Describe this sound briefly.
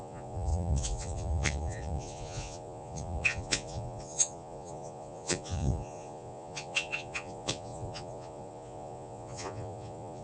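Small plastic glitter bottles handled over a bowl of slime: scattered clicks, taps and scrapes.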